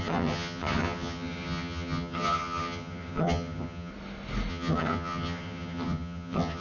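Kitchen knife cutting raw meat on an end-grain wooden chopping board: a few sharp knocks of the blade and meat on the wood, the loudest about three seconds in, with some rubbing between them. A faint steady hum runs underneath.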